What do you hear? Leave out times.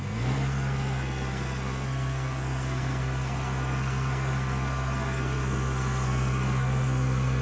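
Compact tractor's engine running at a steady speed while the tractor is driven and turned around.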